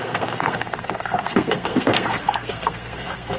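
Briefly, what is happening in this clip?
Scattered creaks, scrapes and wooden knocks of men hauling on rope tackle, with a few sharper knocks.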